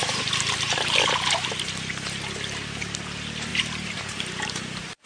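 Water poured from a pot into a kadhai of cooking chicken, a steady trickling splash into the gravy. It cuts off abruptly about five seconds in.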